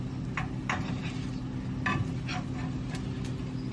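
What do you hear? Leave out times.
Cookies deep-frying in a pan of hot oil: a faint sizzle over a steady low hum, with several sharp clinks of a metal fork against the pan and batter bowl.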